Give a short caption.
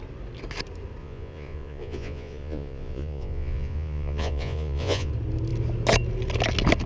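A car engine running close by.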